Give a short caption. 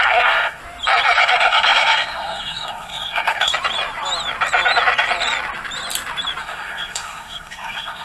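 A group of banded (Spheniscus) penguins calling, a dense chorus of rapid pulsing squawks.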